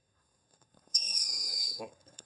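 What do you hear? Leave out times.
Twitter Glitter fountain aerial firework going off.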